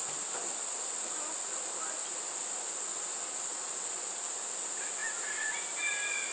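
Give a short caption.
Honeybees buzzing around an open hive box full of comb, over a steady high-pitched insect drone, with a few short chirps now and then.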